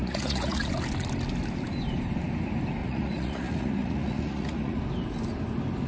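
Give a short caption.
Light splashing and trickling of hands cleaning a fish in shallow water, with small clicks of handling, over a steady low rumble.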